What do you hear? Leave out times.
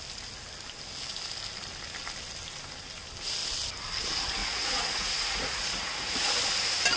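Crushed shallots sizzling as they fry in coconut oil in a wide metal pan.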